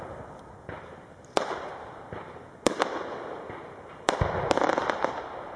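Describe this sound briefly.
Aerial fireworks display.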